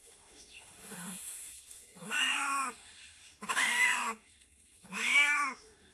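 A small tabby kitten meowing: three loud, drawn-out meows, each rising and falling in pitch, after a faint short call about a second in.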